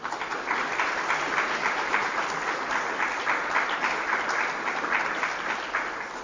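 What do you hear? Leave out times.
A crowd applauding with many hands clapping.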